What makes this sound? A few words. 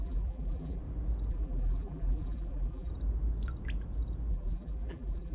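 cricket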